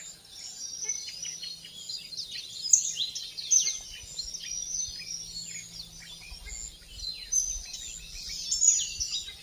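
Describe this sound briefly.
Dawn chorus of many small birds chirping and calling at once, a dense twitter of short high notes.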